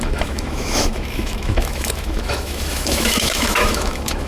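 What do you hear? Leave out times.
Mountain bike clattering over roots and rocks on a dirt trail.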